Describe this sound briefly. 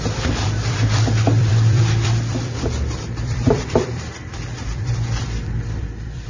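A hand in a disposable plastic glove kneading soft wheat-flour bhatura dough in a glass bowl: rustling, crinkling plastic and squishing dough with a few sharper clicks. A low steady hum runs underneath.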